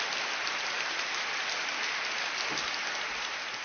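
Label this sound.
applause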